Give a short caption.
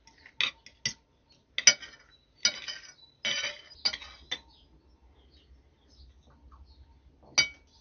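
Metal spoon and fork clinking against a glass plate and a metal serving platter as food is served and eaten.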